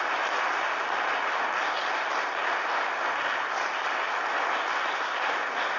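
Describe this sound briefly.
Audience applauding.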